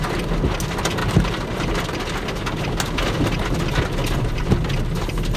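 Rain hitting a car's roof and windshield in scattered ticks and patters over a steady low rumble.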